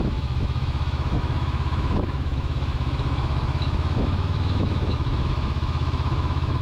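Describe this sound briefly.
Honda CB500X's parallel-twin engine running steadily as the motorcycle is ridden.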